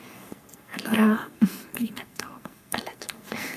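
Whispered speech, mostly breathy with one brief voiced stretch, broken by small sharp clicks.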